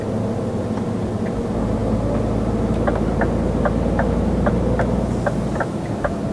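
Steady drone of a truck's engine heard inside the cab, with a turn indicator ticking at about two and a half ticks a second from about two and a half seconds in.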